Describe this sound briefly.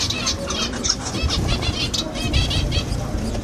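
A mixed aviary of small finches and canaries (Gouldian finches, society finches, zebra finches) chirping and calling continuously, with wing flutters.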